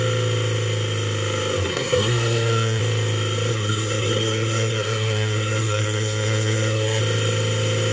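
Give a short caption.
Motorcycle engine running at road speed, picked up by a helmet-mounted camera, over a steady rushing noise.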